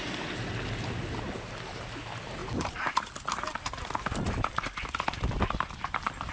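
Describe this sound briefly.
Horses' hooves clip-clopping at a walk on a dirt and gravel track.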